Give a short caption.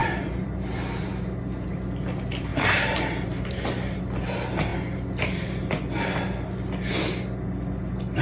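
A man breathing hard and heavily between sets of burpees, winded from the exertion.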